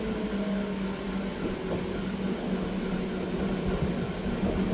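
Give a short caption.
Pesa 122NaL Swing tram heard from inside the passenger saloon while running: a steady hum from the traction drive over wheel-on-rail rumble.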